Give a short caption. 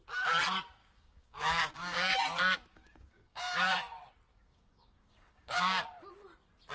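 Geese honking and cackling in irregular clusters of short, loud calls, often overlapping.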